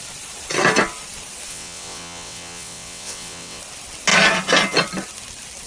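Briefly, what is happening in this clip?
Thick bone-in ribeye searing on a stainless grill grate over hot charcoal, the searing stage of a reverse sear. A loud sizzle starts as the meat goes down and slowly fades.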